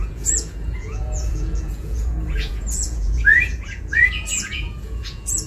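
Young sunbird chirping: a scattering of short, sharp high chirps, with a couple of louder slurred chirps a little past the middle.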